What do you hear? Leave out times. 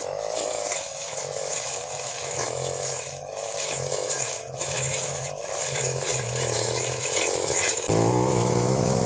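Backpack brush cutter engine running while its blade cuts through grass and weeds, its pitch wavering up and down as the load changes.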